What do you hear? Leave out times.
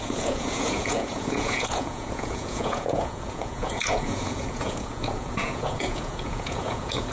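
A person chewing a mouthful of instant ramen noodles, faint mouth sounds with a few short sharp clicks.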